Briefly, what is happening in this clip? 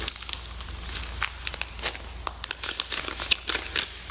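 Clear plastic bag crinkling and crackling irregularly as it is handled.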